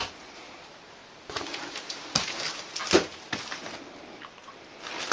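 Irregular footsteps and small crunches and knocks of debris underfoot on a littered floor, the sharpest knock about halfway through and a short cluster near the end.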